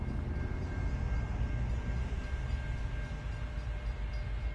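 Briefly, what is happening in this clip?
Air horn of an approaching CN EMD SD75I diesel locomotive sounding two blasts.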